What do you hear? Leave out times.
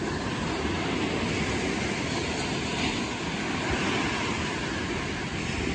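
Ocean surf breaking on the beach.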